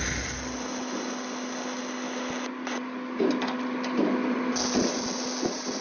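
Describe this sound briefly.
Dual-shield (gas-shielded flux-cored) wire welding arc on structural steel.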